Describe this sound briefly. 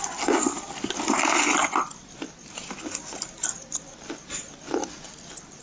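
Slate pencil being chewed, a gritty crunching and crackling between the teeth.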